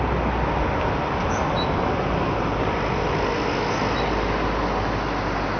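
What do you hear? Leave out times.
Steady outdoor street ambience, an even background hum and hiss, with a few short high chirps.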